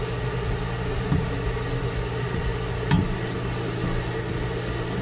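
Light steady sizzle of washed red lentils, rice and bulgur toasting in butter in a stainless-steel pot, over a constant hum. A wooden spoon scrapes the pot with a couple of faint ticks a little past halfway.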